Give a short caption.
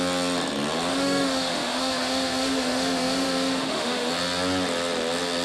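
Petrol engine and propeller of a giant RC aerobatic plane holding a hover, its pitch rising and falling over and over as the throttle is worked to keep the plane hanging on the prop.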